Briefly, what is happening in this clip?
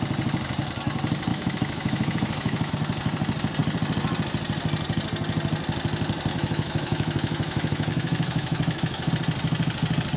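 Honda Supra X single-cylinder four-stroke engine idling steadily with a rough, noisy mechanical clatter. The mechanic thinks it could come from the cylinder head, where a wrong valve clearance, a worn camshaft or a slack cam chain is typical, or from the cylinder block.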